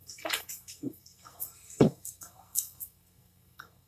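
A person gulping a drink from an aluminium can, with a few short wet swallows about half a second apart. A single sharp knock about two seconds in is the loudest sound.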